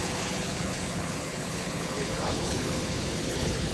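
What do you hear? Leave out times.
Wind buffeting the microphone over the steady hum of a quadcopter fishing drone's propellers.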